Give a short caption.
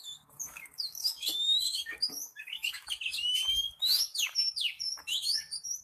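Oriental magpie-robins (kacer) singing: a rapid, varied run of whistles, rising and falling glides and sharp chirps that goes on without a break.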